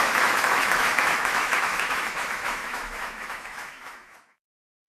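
Audience applauding, fading out steadily and cutting to silence about four and a half seconds in.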